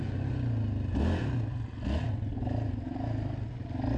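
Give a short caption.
Yamaha Raptor 700 ATV's single-cylinder four-stroke engine running under way, its revs rising and falling again and again as the throttle is worked, with some clatter over bumps.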